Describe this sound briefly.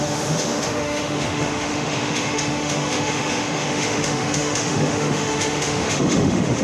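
Humsafar Express passenger train running along the track, heard from aboard the coach: steady rolling noise with wheels clicking over rail joints and points.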